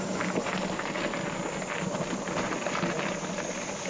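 Summer cicadas droning steadily on a high pitch, with scattered irregular clicks and taps over it.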